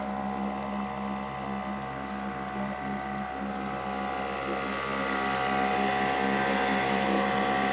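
Small outboard motor running steadily as it drives an inflatable boat along, a constant engine drone that grows slightly louder in the second half.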